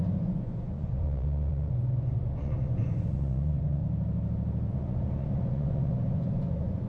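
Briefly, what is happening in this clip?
Scania P410 truck's diesel engine running under way, heard from inside the cab, its pitch shifting as the revs change.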